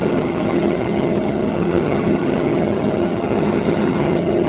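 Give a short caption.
Diesel-hauled Taksaka passenger train passing at speed.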